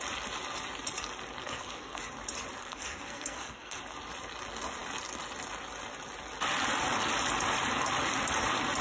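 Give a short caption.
Spaghetti boiling in a shallow pan of water, a steady bubbling and sputtering.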